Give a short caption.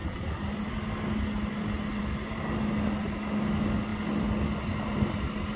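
JCB 3CX Pro backhoe loader's diesel engine and hydraulic system working as the rear stabilizer legs push down and self-level the machine.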